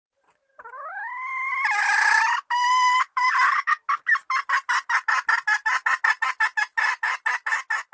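Jungle fowl hen calling: a drawn-out note that rises in pitch, a louder held call, then a fast run of short clucks, about five a second, that stops abruptly. It is a hen call used as a lure to draw in wild jungle fowl roosters.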